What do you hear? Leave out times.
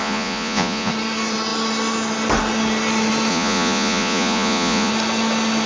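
A high-speed countertop blender runs steadily, blending soaked almonds with water into almond milk.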